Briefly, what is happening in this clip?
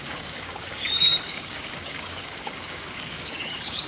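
Pork belly skewers sizzling and crackling on a grill, a steady hiss with a few louder pops.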